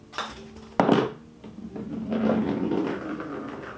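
A putter strikes a golf ball on an artificial-turf putting mat with a single sharp knock about a second in. A rumbling rattle of the ball rolling over the mat follows for about two seconds.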